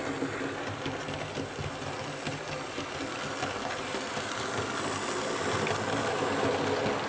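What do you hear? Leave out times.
Märklin H0 E41 electric locomotive and coaches running on Märklin K-Track laid on 3 mm cork underlay: motor whir and wheel rumble and clatter on the rails.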